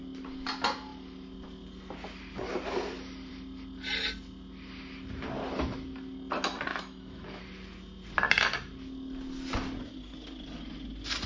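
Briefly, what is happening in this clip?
Kitchen clatter from a wok, a metal spatula and other utensils: scattered knocks, clinks and scrapes at irregular intervals over a steady low hum.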